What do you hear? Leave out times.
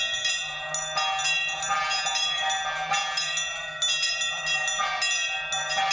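Brass hand bells ringing continuously with rapid metal strikes of a hand-held gong, as played during the aarti of a Hindu fire ritual.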